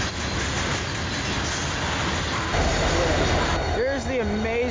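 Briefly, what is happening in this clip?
A diesel-hauled freight train sounding its multi-note air horn as it approaches.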